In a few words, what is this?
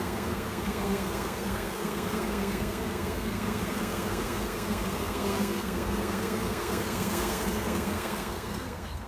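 bees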